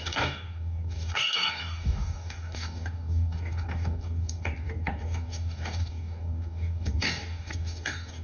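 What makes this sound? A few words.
tools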